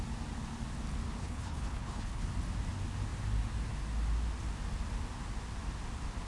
Casa del Reloj, 14h
The clock of Casa del Reloj is a typical soundmark of Legazpi/Arganzuela district.
Madrid, Spain, 21 November 2010